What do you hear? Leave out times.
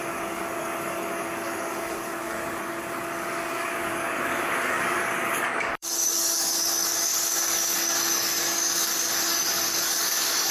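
Metal lathe running with a steady machine hum.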